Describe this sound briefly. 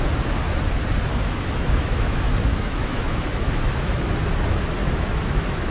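Steady rushing of Helmcken Falls, a high plunge waterfall, heard from the canyon rim, with a deep rumble underneath.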